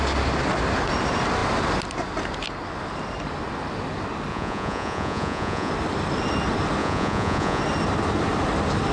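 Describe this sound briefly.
Trains moving slowly through a station.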